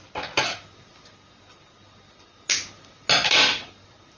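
Hands rubbing and brushing against a crocheted yarn doll and its loose yarn: a few short scratchy rustles, the loudest about three and a half seconds in.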